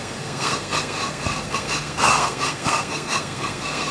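A man sniffing a glass of ale with his nose in the glass: a run of short, quick sniffs starting about half a second in, faint.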